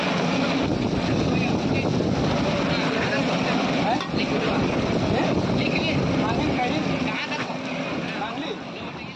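Prawns frying on a large flat iron griddle: a loud, steady sizzle as they are stirred with a metal spatula, with voices in the background, fading near the end.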